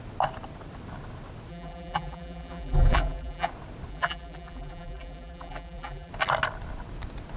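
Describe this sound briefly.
Pileated woodpecker pecking at a wire suet cage.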